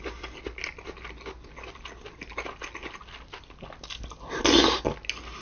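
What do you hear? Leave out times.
Close-miked eating: a man chewing budae-jjigae stew with ramen noodles and kimchi, with steady small wet mouth clicks and crunches.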